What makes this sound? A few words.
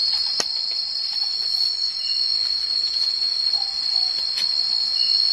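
crickets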